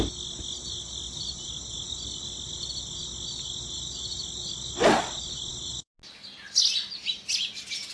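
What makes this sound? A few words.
electric motor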